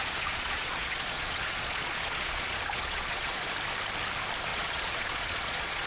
Soundscapes > Nature
Gentle creek, Therma, Ikaria, Greece
Gentle creek, flowing in Therma, Ikaria, Greece.
creek, relaxing, water, Gentle, stream, liquid, flowing, babbling, brook